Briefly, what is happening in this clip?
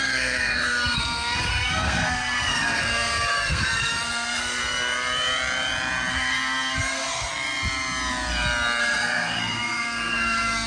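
Synergy N5C radio-controlled helicopter with an OS 55HZR nitro engine and rotors running in flight. Its pitch rises and falls continually as it swoops through mild 3D manoeuvres.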